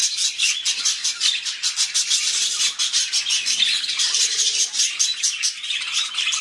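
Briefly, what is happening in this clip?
A flock of budgerigars chattering without pause: a dense, high-pitched mix of chirps, warbles and squawks.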